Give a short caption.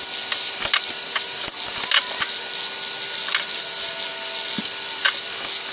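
Fine copper magnet wire being pulled and snapped off a coil winding by hand, giving sharp, irregular clicks and ticks over a steady hiss.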